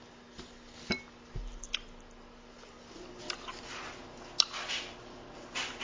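Eating rambutan up close: soft wet chewing and mouth sounds, with scattered sharp clicks and small crackles as the fruit is bitten and handled.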